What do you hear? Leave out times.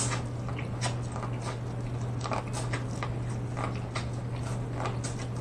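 Close-miked biting and chewing of sauce-soaked boiled corn on the cob, with many small sharp clicks and crunches as kernels are bitten off. A steady low hum runs underneath.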